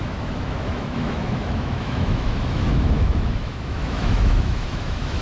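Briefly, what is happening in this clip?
Heavy ocean surf surging and crashing into a narrow basalt rock chasm, rising and falling with each wave, with a deep wind rumble on the microphone.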